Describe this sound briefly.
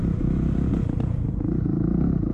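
Dirt bike engine running steadily under way on a rough trail, heard from the bike itself, with rattling and knocks from the bike jolting over the ground.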